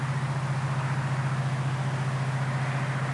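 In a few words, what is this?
diesel locomotive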